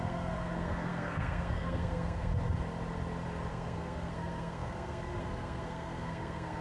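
Federal Signal Model 2 and Sterling 5VX outdoor warning sirens winding down, their pitch slowly falling, as the ending ambience of a siren test. Wind rumbles on the microphone, in a couple of gusts.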